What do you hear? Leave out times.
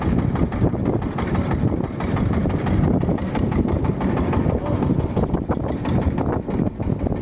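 A motorboat's engine running steadily and loudly.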